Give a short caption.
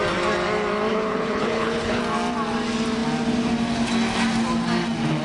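Several autograss racing cars' engines revving hard on a dirt track, overlapping tones climbing in pitch and dropping back as the drivers accelerate, change gear and lift off.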